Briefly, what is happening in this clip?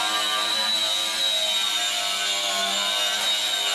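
Electric grinder running steadily with a high-pitched whine.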